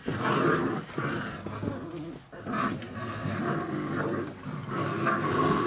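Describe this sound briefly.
A litter of five-week-old bandog puppies crying and growling all together, a continuous busy tangle of many short overlapping puppy voices.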